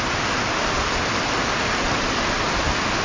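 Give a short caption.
Falling water from small waterfalls and cascades running over mossy rock, a steady rushing hiss.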